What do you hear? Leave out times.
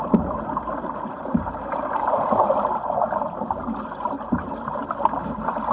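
Water rushing and gurgling along the hull of a Sigma 8 metre racing cruiser under sail, a steady wash.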